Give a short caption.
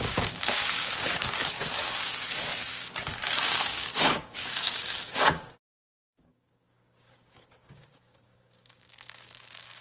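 Floam slime, full of tiny foam beads, squeezed and stretched by hand: a dense crunchy crackling with many sharp pops.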